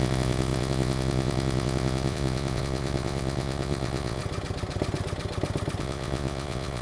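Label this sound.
motorcycle engine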